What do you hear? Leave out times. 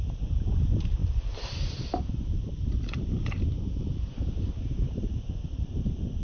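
Steady low wind rumble on the microphone, with a brief rustle and a few small plastic clicks as a plastic lure box is handled and a lure is tied on.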